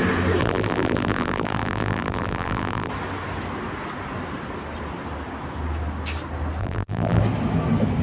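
Street traffic: car engines running with a steady low hum. The sound drops out for an instant about six and a half seconds in.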